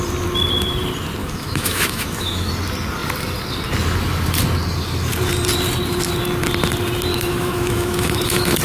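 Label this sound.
digging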